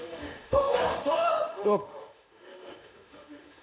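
A man's voice calling out loudly for about a second, starting with a sudden onset near the start, followed by quieter voices and a single sharp knock or slap just before the end.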